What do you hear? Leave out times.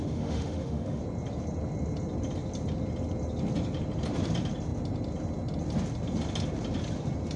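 Cabin noise of an Irisbus Citelis 12M city bus under way. Its Iveco Cursor 8 diesel engine and Voith automatic gearbox run with a steady rumble and road noise.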